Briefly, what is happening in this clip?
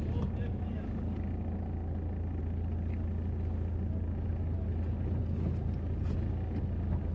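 Car driving slowly in city traffic.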